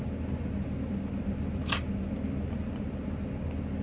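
Galah eating fried egg off a plate: faint beak ticks and one sharp click about two seconds in as the beak strikes the plate.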